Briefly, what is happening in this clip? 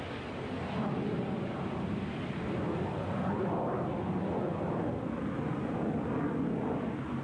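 Jet aircraft in flight: continuous engine noise that swells and eases a few times.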